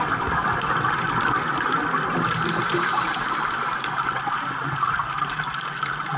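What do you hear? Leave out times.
Underwater sound from a diving camera.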